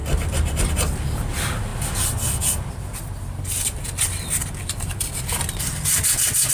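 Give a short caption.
Point of a small knife scraping across a wooden knife handle, scoring an anti-slip grip pattern into it.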